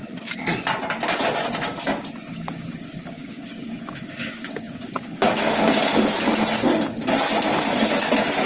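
Hammer rapidly tapping on galvanized sheet-metal flooring, a dense metallic clatter that starts a little over halfway through, breaks off briefly and resumes; a few scattered lighter knocks come before it.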